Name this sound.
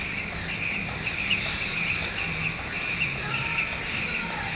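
jump rope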